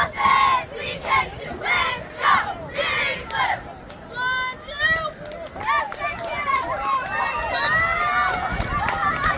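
A squad of girl cheerleaders shouting a cheer in unison, in short chanted words about two a second. One long high call follows about halfway in, and then many voices yelling and cheering over each other.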